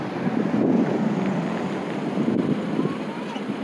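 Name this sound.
car engine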